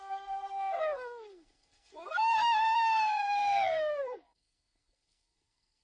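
Kayapó voices in a field recording of chant: a long, held high call that falls away about half a second in, then a louder high call that slides down in pitch and breaks off about four seconds in.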